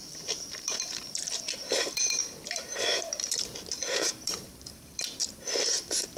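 Slurping ambuyat and fish soup straight from a glass bowl, with chopsticks clicking and clinking against the glass. The slurps come several times, and a short falling hum comes near the end.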